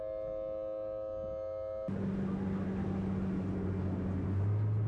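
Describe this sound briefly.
Boat outboard motor running.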